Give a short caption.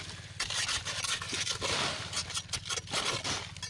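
Metal digging blade scraping and chipping into a dry, crumbly clay bank, with irregular sharp scrapes and knocks and loosened clods crumbling down.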